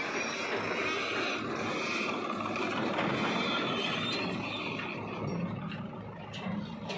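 JCB 3DX backhoe loader working: its diesel engine running under load while the hydraulic backhoe bucket digs dry soil and swings up over a tractor trolley. A few short knocks come near the end.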